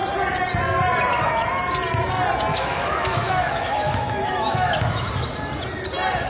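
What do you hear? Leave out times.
A basketball being dribbled on a hardwood court in a large arena.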